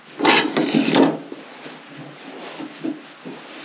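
Two short scraping, rubbing sounds about two-thirds of a second apart, then only faint background.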